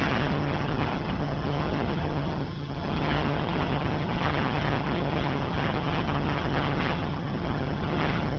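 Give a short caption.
Wind rushing over a camera microphone while kite foiling, a loud steady rumble with a few brief dips.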